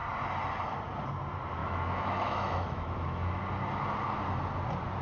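Steady engine hum and road noise of a car driving, picked up by a dashcam inside the car.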